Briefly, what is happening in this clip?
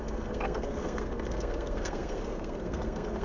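Steady rumble of a Jeep driving on a gravel road, heard from inside the cabin.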